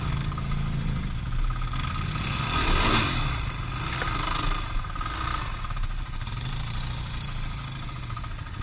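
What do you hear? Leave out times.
Off-road vehicle engine running, its pitch rising and falling with the throttle.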